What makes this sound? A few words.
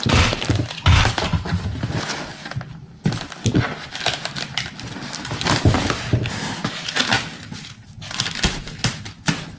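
packing tape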